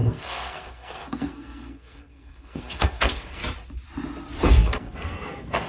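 Scattered small knocks, bumps and rustling of things being handled and moved around a house, with one louder thump about four and a half seconds in.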